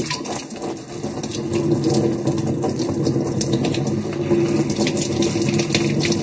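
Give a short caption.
Kitchen faucet spraying water onto a pleated cone air filter held over the sink, the water splashing off it and pouring into the sink basin as the filter is rinsed clean.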